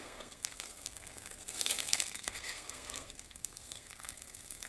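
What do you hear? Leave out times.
Dry soap being crushed and crumbled by hand: a continuous, irregular crackling and crunching, with a few louder crunches in the latter part.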